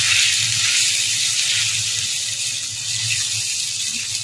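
Watery soy-based gravy sizzling and bubbling in a nonstick wok as it is stirred with a wooden spatula: a steady hiss that eases slightly toward the end.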